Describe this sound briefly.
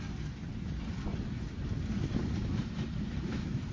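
Steady low rumble of a passenger train running at speed, heard from inside the carriage, with wind buffeting the microphone.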